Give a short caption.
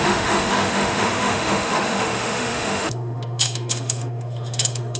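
Milling machine running an end mill through the steel breech end of a rifle barrel, cutting the extractor slot in repeated passes toward depth.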